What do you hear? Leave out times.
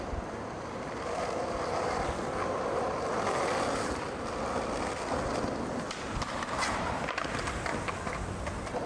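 Skateboard wheels rolling over street asphalt: a steady rolling rumble with occasional clacks of the board.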